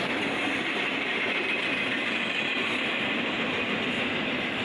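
Double-stack intermodal freight train's well cars rolling past close by, a steady, even noise of steel wheels running on the rails.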